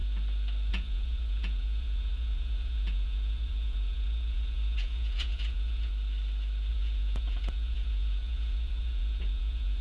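Steady low electrical hum, with scattered small clicks as gloved hands work the throttle and kickdown cable linkage on the carburettor.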